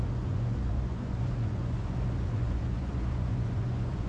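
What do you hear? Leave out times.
Fishing boat's engine droning under a rushing hiss of wind and water.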